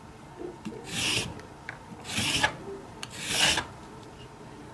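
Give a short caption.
Y-shaped vegetable peeler scraping the outer skin off white asparagus spears.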